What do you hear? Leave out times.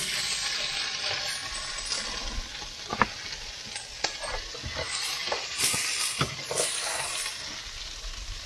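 Diced potatoes sizzling in a frying pan, with a spatula scraping and tapping against the pan as they are stirred and served.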